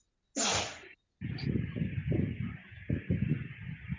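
A single short, loud breathy outburst from a person close to a microphone about half a second in, followed by low, muffled, irregular sounds under a steady hiss from the call's audio.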